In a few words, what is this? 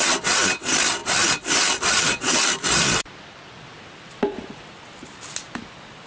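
hand saw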